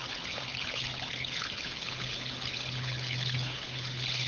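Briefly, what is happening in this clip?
Water trickling and splashing from an open garden hose onto concrete, with puppies nosing and lapping at the stream.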